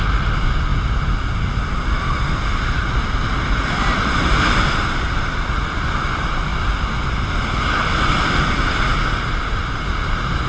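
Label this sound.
ocean waves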